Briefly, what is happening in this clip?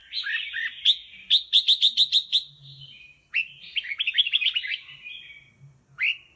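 Red-whiskered bulbul singing.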